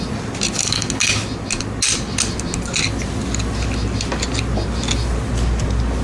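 Sharp clicks and light knocks of a partly built Makeblock robot's aluminium beams, acrylic plate and parts being handled and turned over on the table: a quick cluster about half a second in, then a few single clicks up to nearly three seconds in. A faint steady low hum lies underneath.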